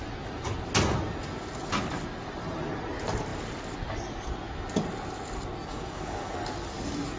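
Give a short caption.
Steel roof trusses being worked on by hand.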